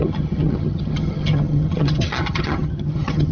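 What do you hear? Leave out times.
Pickup truck door and plastic tackle boxes being handled on the back seat: a string of sharp clicks and knocks.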